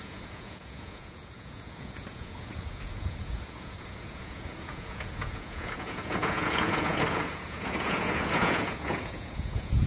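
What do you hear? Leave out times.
Heavy rain falling on brick paving and garden beds: a steady hiss flecked with the ticks of individual drops.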